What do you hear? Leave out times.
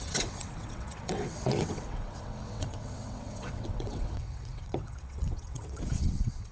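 Halibut being filleted on a cutting board.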